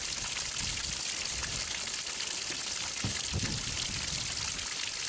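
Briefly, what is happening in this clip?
Water rushing steadily as a hose feeds it through a 50 hp Mercury outboard for a test run.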